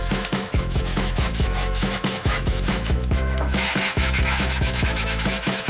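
Sandpaper rubbing back and forth on a polystyrene foam boat hull, in quick repeated strokes.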